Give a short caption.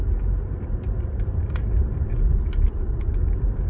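Car driving, heard from inside the cabin: a steady low rumble of engine and road noise with faint scattered clicks.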